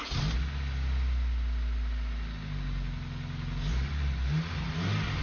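Honda S2000's rebuilt F20C2 2.0-litre four-cylinder engine cranking briefly and catching under half a second in, then settling into a steady idle, running with its accessory drive belt off. It runs evenly, sounding pretty good.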